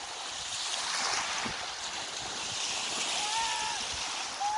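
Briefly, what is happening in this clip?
Small waves washing in and breaking on a shingle beach, a steady surf wash that swells and ebbs.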